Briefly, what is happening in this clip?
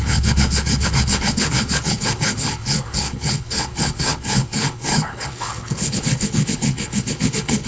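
Colouring pencil scribbling fast on paper, a rapid, even run of scratchy back-and-forth strokes with a couple of short breaks.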